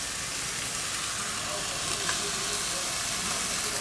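Steady sizzle of a pot of oil, onion and tomato cooking on a lit gas burner as fish is layered in, with one faint tick a little after two seconds.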